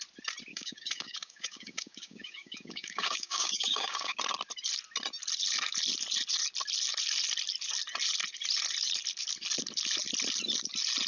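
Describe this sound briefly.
Clothes being hand-washed in a plastic basin of soapy water: irregular sloshing and swishing as the fabric is worked, with water splashing and dripping into a bucket as pieces are wrung out.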